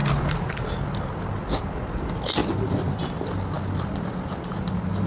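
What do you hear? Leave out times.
Crisp, hollow pani puri shells cracking in sharp, scattered snaps as they are broken open.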